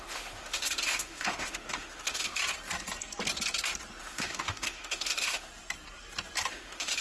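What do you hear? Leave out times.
Irregular clicking and clinking of 100-yen coins being fed one by one into a Bandai Gashapon capsule-toy machine's coin slot.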